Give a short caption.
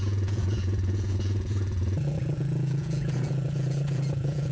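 Pit bike engine running at a steady pitch.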